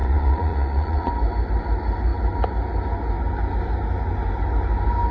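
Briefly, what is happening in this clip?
Steady low rumble of a passing Union Pacific freight train.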